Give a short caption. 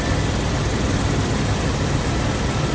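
Helicopter in flight heard from inside the cabin: a steady, loud rotor and engine drone with a thin, steady high whine over it.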